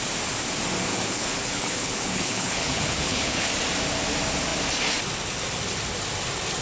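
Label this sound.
recycling machinery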